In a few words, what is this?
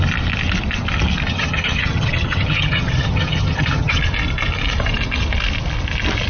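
fountain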